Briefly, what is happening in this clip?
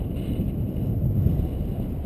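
Wind buffeting the microphone of a camera carried in paragliding flight: a loud, low, rumbling rush of air.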